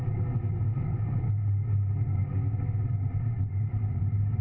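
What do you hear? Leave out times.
Juiced RipCurrent S e-bike's electric motor running under way, a loud low rumble with a steady whine over it, carried straight into the camera through a rigid aluminium handlebar mount.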